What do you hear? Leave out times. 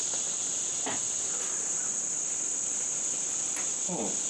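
Steady high-pitched chorus of insects, a continuous late-summer trilling drone.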